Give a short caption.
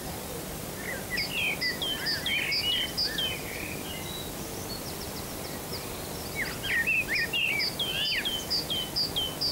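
Songbirds singing.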